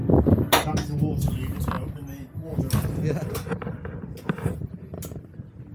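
Indistinct talking with several sharp clicks and knocks scattered through, about one a second.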